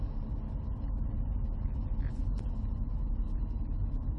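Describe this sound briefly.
Car engine and tyre noise heard inside the cabin while driving: a steady low rumble with a faint engine whine that rises and falls a few times as the car speeds up and slows down.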